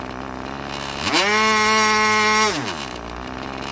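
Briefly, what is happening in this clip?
O.S. 15LA two-stroke glow engine with an 8x4 propeller. It runs at full throttle.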